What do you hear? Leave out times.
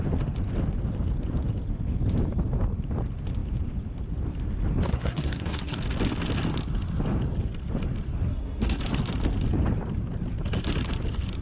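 Wind buffeting the microphone of a camera riding on a moving bicycle, over a steady rumble of tyres on the road, with a dozen or so short louder rushes of noise along the way.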